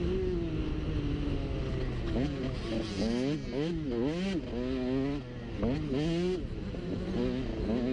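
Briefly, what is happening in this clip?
Motocross bike engine heard from on board, revving hard and falling back again and again as the rider accelerates, shifts and slows through the track's straights and turns.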